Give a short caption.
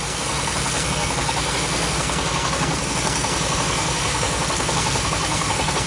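Engine-driven homemade bandsaw mill running steadily while teak is fed through the band blade.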